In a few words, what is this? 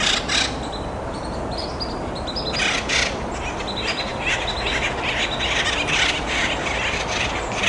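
woodpecker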